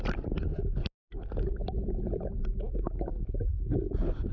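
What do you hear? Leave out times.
Sea water churning and gurgling around an action camera in a choppy sea, with many sharp clicks and knocks over a steady low rumble.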